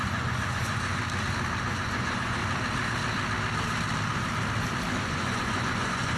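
Scania truck's diesel engine running steadily at low revs as the heavy truck and trailer crawl slowly forward.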